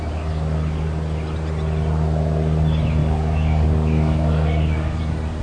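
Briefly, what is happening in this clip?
A steady low hum, with short bird chirps scattered over it.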